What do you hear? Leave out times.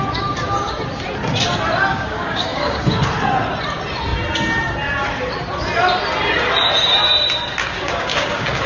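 A basketball bouncing on a hardwood gym floor during live play, echoing in a large gym, with spectators' voices and shouts throughout.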